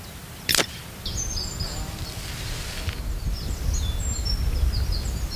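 A single sharp crack from an air-rifle shot at a paper target about half a second in. Birds chirp faintly after it, and footsteps swish through grass toward the end.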